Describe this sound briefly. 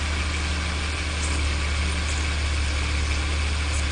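Ford Taurus 3.0L V6 idling steadily, with a steady hiss of air drawn in through a vacuum leak at a crack at the back of the intake, which leaves the engine running lean.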